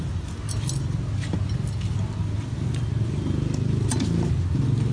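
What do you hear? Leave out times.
Scattered metallic clicks and clinks of a metal hand lime squeezer and a steel mixing cup being handled, over a steady low rumble of street traffic.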